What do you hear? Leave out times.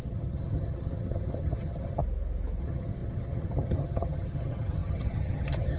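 Bus engine running, heard from inside the passenger cabin.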